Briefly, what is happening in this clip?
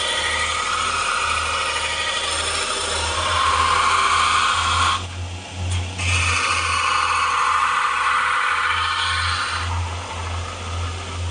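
Belt grinder running while the edge of a Kydex sheath is sanded against the belt.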